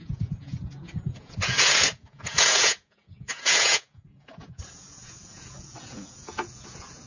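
Light mechanical clicking, then three short, loud hissing blasts, each about half a second long, about one and a half, two and a half and three and a half seconds in. A faint steady high hiss follows from about four and a half seconds in.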